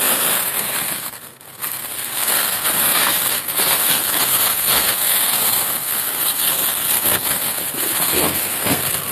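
Clear plastic bags crinkling and rustling as they are handled and rummaged through, a continuous crackling with a brief lull about one and a half seconds in.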